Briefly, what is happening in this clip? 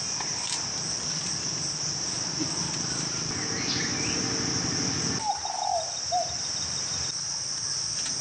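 Insects chirping in a steady, high-pitched outdoor chorus.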